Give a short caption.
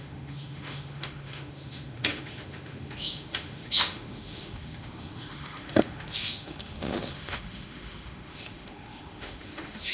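Scattered short high chirps and squeaks, with a few sharp knocks and a rattle from a baby monkey moving about its wire-mesh cage.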